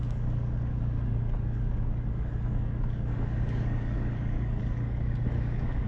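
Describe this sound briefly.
Motorcycle engine running steadily at riding speed.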